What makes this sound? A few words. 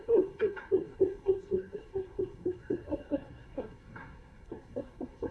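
laughter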